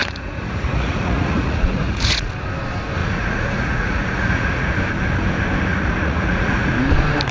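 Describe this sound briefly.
Kawasaki 550 stand-up jet ski running at speed over choppy water, its two-stroke engine going steadily under the rush of spray.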